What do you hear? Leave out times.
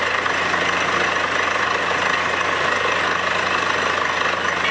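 Truck-mounted borewell drilling rig running steadily while it drills, its engine drone mixed with the rush of muddy slurry and cuttings blown out of the borehole.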